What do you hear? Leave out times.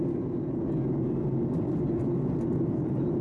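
Steady cabin noise of a Boeing 737 MAX 8 in flight, heard from a window seat: an even, deep rush of engine and airflow sound from its CFM LEAP-1B turbofans that holds at one level throughout.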